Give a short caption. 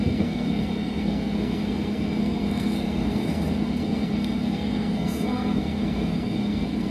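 A steady mechanical hum of the room.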